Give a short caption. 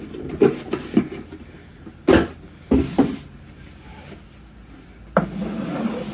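Hands handling a wooden pen box on a tabletop: scattered sharp knocks as it is set down and shifted.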